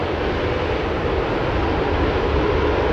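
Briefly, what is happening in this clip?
Four Rolls-Royce Trent 970 turbofans of an Airbus A380-841 running at takeoff power as the airliner rolls down the runway away from the listener: a steady jet rumble with no breaks.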